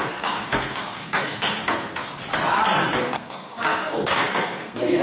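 Table tennis multiball drill: plastic ball struck by rubber-faced bats and bouncing on the table in a quick run of sharp clicks, about three a second.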